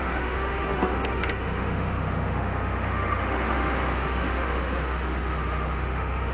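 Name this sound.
diesel engine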